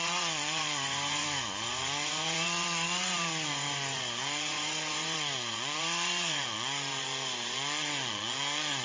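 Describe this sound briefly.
Poulan Pro 5020 two-stroke chainsaw (50cc, 20-inch bar) bucking a pine trunk: the engine runs at full throttle, its pitch sagging and recovering over and over as the chain bites into the wood.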